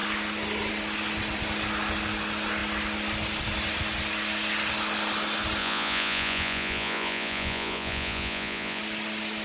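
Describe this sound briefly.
Pressure washer running steadily, its motor hum under the hiss of the water jet hitting a plastic shotgun stock as it strips the paint.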